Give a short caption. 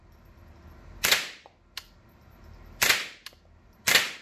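Semi-automatic AR-15 rifle firing .22LR through a conversion bolt.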